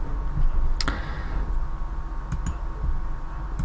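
A few faint clicks of computer input, the clearest about a second in and a couple more later, over a low steady hum.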